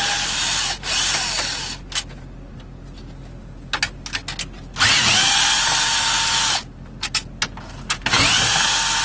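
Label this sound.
cordless drill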